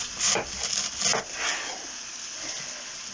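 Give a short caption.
Long kitchen knife cutting a head of white cabbage on a wooden cutting board: quiet cutting and handling noise with a few sharp knocks as the blade or cabbage meets the board.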